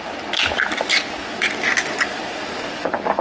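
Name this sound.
ladle and pot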